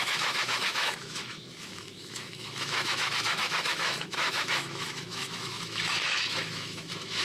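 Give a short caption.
Soaked, soap-lathered sponges squeezed and wrung by hand in sudsy water.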